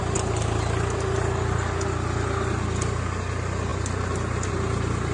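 Swaraj 744FE tractor's three-cylinder diesel engine running steadily under load while it drags a spring-tine cultivator through the soil, with scattered short clicks from the cultivator's metal frame and chain.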